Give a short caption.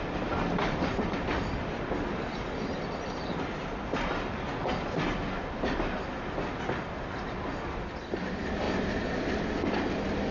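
Passenger train in motion, heard from on board: a steady rumble of the coaches with sharp, irregular wheel clicks over rail joints and pointwork.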